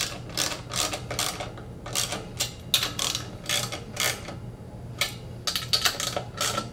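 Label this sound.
ratchet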